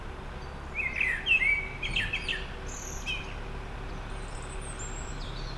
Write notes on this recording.
Persistent birdsong is met with a loud humming of a truck in the background. The truck drives off, and as if taking a birdsong with it, we're left with more quiet soundscape. Recorded with ZOOM H5.